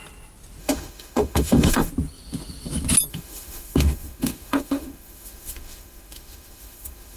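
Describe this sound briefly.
A small metal G-clamp handled and fitted onto a stone nodule.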